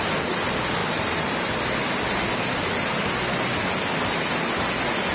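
A small mountain waterfall pouring over rocks into a rocky stream, making a steady, unbroken rush of water.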